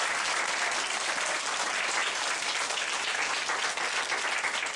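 An audience of schoolchildren applauding, a dense and steady clapping.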